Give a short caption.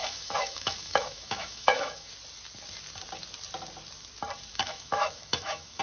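Minced garlic frying in hot oil in a frying pan: a light hiss with a run of sharp crackles and pops.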